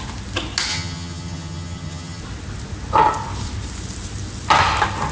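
Chopped shallot and onion sizzling gently in oil and butter in a frying pan, with a few sharp clinks of utensils: one about half a second in, one past the middle, and the loudest near the end.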